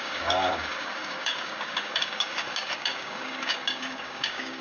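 Teriyaki sauce and garlic sizzling in a hot stone-coated wok while a wooden spatula stirs, clicking and knocking against the pan several times a second from about one and a half seconds in.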